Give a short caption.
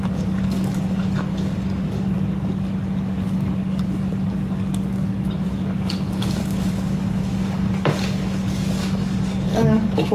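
Chewing and biting of French-bread hoagie sandwiches close to the microphone: scattered short wet smacks and crunches over a steady low hum.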